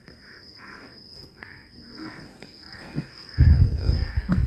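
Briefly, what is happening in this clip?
A faint, steady high-pitched insect trill, typical of a cricket, runs throughout.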